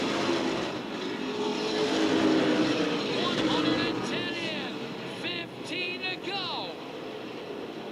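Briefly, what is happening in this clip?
A pack of V8 late model stock cars racing on a short oval.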